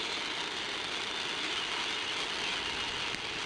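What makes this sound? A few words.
firework fountain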